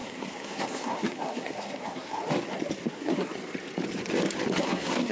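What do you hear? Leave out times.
Mountain bike riding down a rough dirt trail: tyres rolling over dirt and rock and the bike rattling.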